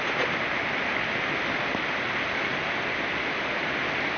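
Steady rush of water, an even hiss with one faint click about two seconds in.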